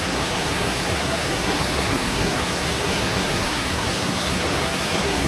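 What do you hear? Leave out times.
Verzasca River rapids rushing over rock slabs: a steady, loud wash of white water.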